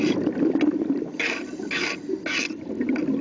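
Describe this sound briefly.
Heard underwater.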